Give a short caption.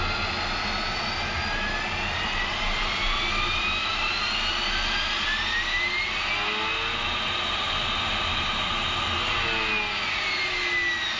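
AV-8B Harrier II's Rolls-Royce Pegasus turbofan heard from inside the cockpit in flight.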